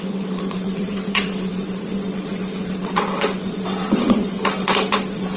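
Hard plastic parts of a take-apart toy truck clicking and knocking as they are handled and pulled apart: one sharp click about one and a half seconds in, then a cluster of clicks and light rattles a little past the middle. A steady low hum runs underneath.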